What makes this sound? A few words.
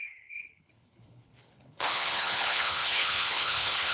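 drill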